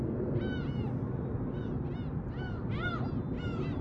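Gulls calling: a run of short cries that rise and fall in pitch, about two a second, over a steady low background noise.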